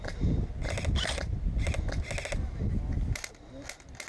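Airsoft guns firing scattered sharp shots, with a few quick pairs near the end, over a low rumble on the microphone that dies away about three seconds in.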